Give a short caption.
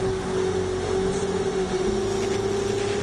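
Seven-inch FPV quadcopter's brushless motors and propellers droning at a steady, nearly constant pitch during cruise, heard from the onboard camera.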